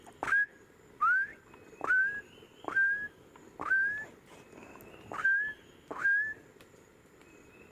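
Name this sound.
whistle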